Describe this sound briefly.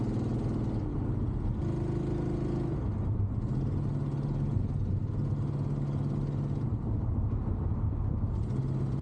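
AMC Javelin engine running as the car drives along, with road and wind noise; the engine note steps up and down a few times.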